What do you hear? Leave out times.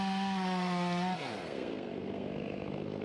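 Stihl MS 500i chainsaw cutting at full throttle through the base of a large tree trunk in a felling cut. The engine note sags and climbs again several times as the bar loads and frees in the cut.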